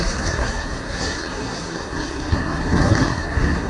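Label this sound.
model airplane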